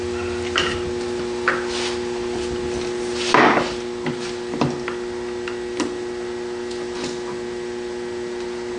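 Light clicks and rubbing as a tailwheel fork is sprung over a small bushwheel and fitted to the hub, with one sharp knock about three seconds in. A steady electrical hum runs underneath.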